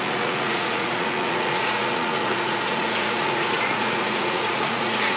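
Aquarium pump humming steadily under a constant rush of water through a large, high-flow wet/dry sump filter.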